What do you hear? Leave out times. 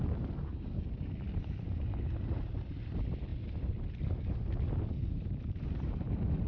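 Wind buffeting the camera microphone as a mountain bike rides fast down dirt singletrack, over a steady rumble of tyres on the trail with small clicks and knocks from the bike over bumps.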